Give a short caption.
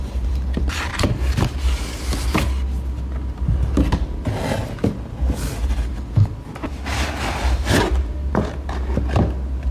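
Cardboard headset packaging being handled and opened by hand: sharp taps and knocks on the box.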